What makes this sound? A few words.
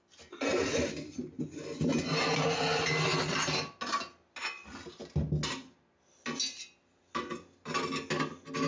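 metal clatter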